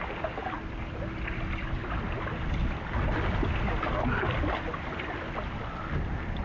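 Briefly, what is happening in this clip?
Wind buffeting the microphone while small waves slap and splash irregularly against the rocks of a breakwater.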